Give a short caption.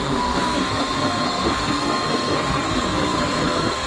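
3D printer running.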